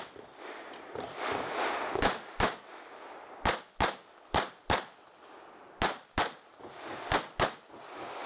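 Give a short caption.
CZ 75 SP-01 Shadow pistol fired in rapid strings of shots, mostly quick pairs, with a few short pauses between strings.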